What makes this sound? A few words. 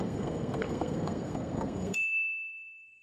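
ding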